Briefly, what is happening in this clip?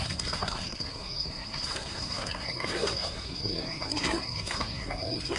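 Frogs croaking in short runs of two or three calls, over a steady high-pitched trill and light water lapping and dripping.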